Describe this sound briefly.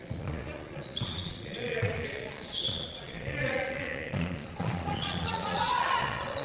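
Indoor basketball game: a ball bouncing on the hardwood court and players' shoes, with voices shouting.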